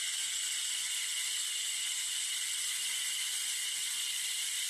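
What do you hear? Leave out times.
Electric log saw running and ripping through a log as it is pushed along the bed, a steady high whine and hiss that holds the same pitch.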